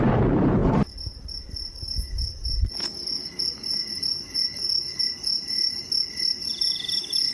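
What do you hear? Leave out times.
Thunder rumbling.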